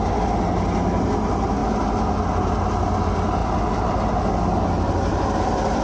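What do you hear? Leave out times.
Wheat threshing machine running loud and steady as sheaves are fed through it, separating the grain from the straw, with a constant low engine hum beneath the machinery.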